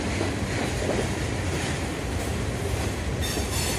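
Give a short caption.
Covered hopper cars of a freight train rolling steadily past: a continuous rumble of steel wheels on rail, with scattered sharp clacks as wheels cross rail joints.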